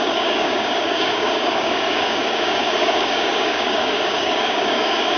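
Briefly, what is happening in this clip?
A giant gold cylinder fountain firework burning, a steady hiss of spraying sparks without bangs or pops.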